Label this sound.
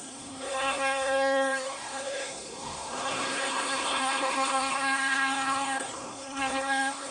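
CNC router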